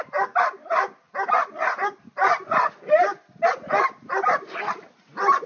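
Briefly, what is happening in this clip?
Hog dogs baying.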